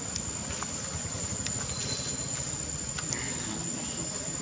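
Steady high-pitched insect buzz, likely crickets, over a constant low rumble, with a few faint clicks.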